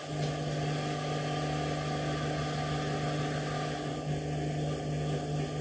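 Brushed washing machine motor running slowly under a TDA1085C speed controller board, a low steady hum. A single short click comes near the end.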